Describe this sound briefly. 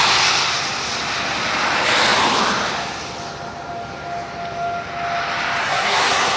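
Cars passing on a wet highway, each a rising and falling whoosh of tyre spray; three pass by.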